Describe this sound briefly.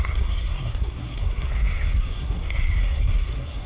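Frogs calling.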